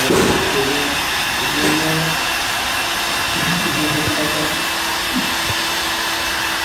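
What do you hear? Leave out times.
Electric heat gun running, a steady blowing hiss with a low hum, as it dries screen-printing ink on shirts on the printing pallets.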